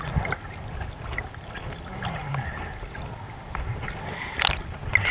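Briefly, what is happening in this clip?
River water splashing and sloshing against a camera held at the waterline.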